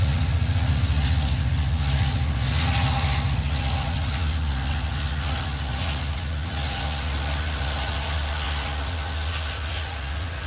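Amtrak California double-deck passenger train passing and moving away: a steady low diesel locomotive drone with the rumble of wheels on the rails, slowly fading.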